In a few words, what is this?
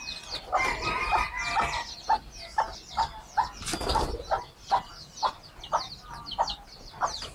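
chicken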